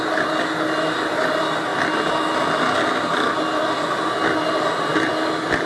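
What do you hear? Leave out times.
Electric mixer running steadily at one speed with a constant hum and whine, beating eggs into creamed butter and sugar for cake batter.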